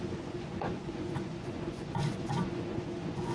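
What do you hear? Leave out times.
Light clicks and taps of soldering tools working on a circuit board, over a faint steady hum.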